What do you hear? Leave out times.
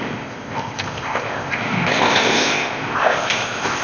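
Pool water splashing and churning as a swimmer kicks her legs hard at the surface, face down over a foam noodle; the splashing rises and falls in several surges.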